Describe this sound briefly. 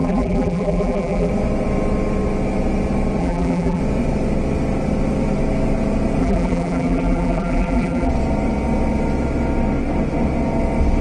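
Scania K320UA bus's 9-litre five-cylinder diesel engine running steadily. Its note drifts slowly upward.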